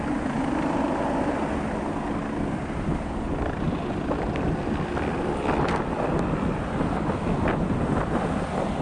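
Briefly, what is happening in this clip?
Race-convoy vehicles (support cars and an ambulance van) passing at speed under a loud steady engine drone.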